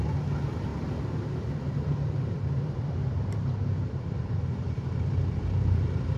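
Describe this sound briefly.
Road traffic with vehicle engines running at a slow crawl.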